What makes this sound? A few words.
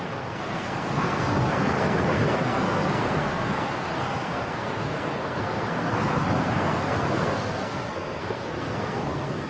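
ocean waves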